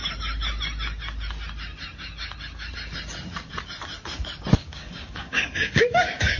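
Snickering laughter: a rapid run of short, breathy laughs that fades down in the middle and picks up again near the end, with a short tone sliding down in pitch about four and a half seconds in.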